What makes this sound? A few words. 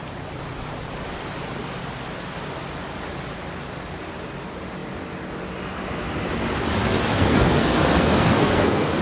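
ocean waves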